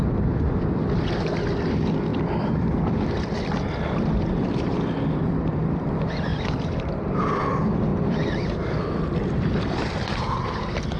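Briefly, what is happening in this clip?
Water sloshing and lapping against shoreline rocks.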